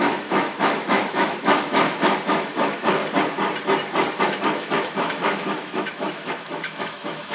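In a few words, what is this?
steam locomotive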